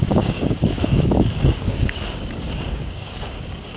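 Wind rumbling on the microphone, with a run of soft, uneven thuds in the first second and a half, then a steadier, quieter rumble.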